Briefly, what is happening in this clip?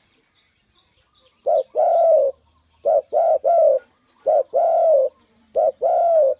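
Spotted dove cooing.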